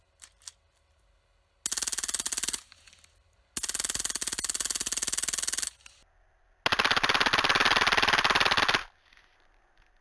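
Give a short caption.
Full-auto .22 LR machine guns firing long bursts of rapid fire.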